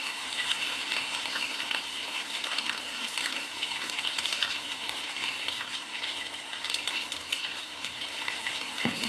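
Batter-coated cauliflower florets deep-frying in hot oil: a steady sizzle with fine crackling throughout, and a brief low bump near the end.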